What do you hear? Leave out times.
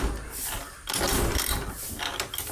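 Scooter being kick-started over and over.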